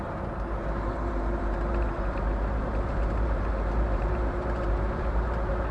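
Steady road and engine rumble of a semi-truck heard from inside its cab while driving on a highway.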